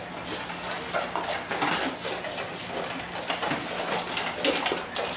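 Four golden retrievers eating from metal bowls: irregular clinks, knocks and scrapes of muzzles and food against the metal, over a faint steady hum.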